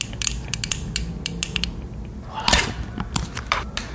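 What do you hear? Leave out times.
Clear plastic tape dispensers handled and tapped close to the microphone: an irregular run of sharp plastic clicks and taps.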